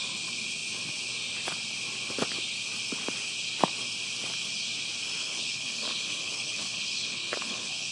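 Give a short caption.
Steady, high-pitched chorus of insects.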